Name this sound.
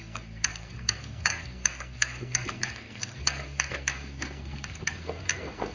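ratchet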